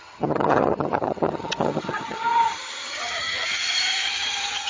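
Zip-line trolley pulleys running along the steel cable as a rider goes down. The whirring hiss builds to a peak around three and a half seconds in and then fades, and just before it comes a short burst of shouting.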